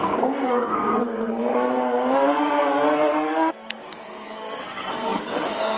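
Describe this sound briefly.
Rally car engine at full throttle, its pitch climbing again and again and dropping away between, as it shifts up, lifts and accelerates through the stage. The sound cuts off suddenly a few times.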